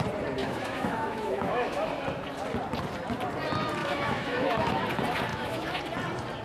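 The sound of an outdoor basketball game on an asphalt court: scattered voices of players and onlookers calling out, running footsteps and a few knocks of the ball on the court.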